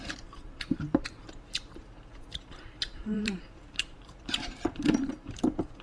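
Close-miked eating sounds: chewing with scattered sharp clicks of mouth and chopsticks, and a short hum a little over three seconds in.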